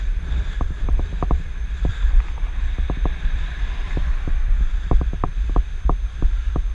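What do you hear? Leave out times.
Riding noise picked up by a helmet-mounted GoPro on a moving bicycle: a steady low rumble of wind and road, with frequent sharp clicks and rattles.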